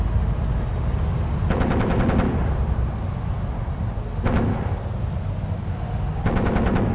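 Trench-warfare battle ambience: three bursts of rapid machine-gun fire, a longer one about one and a half seconds in, a short one near the middle and another near the end, over a steady low rumble.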